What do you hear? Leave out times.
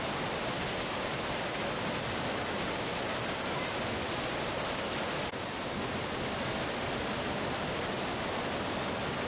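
Waterfall: a loud, steady rush of falling water.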